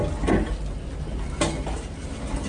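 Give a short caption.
Irregular sharp knocks and clatters from a wooden tipping-board mouse trap, about a dozen spread out, as the hinged board tips and mice drop onto it and scramble over wood and wire mesh.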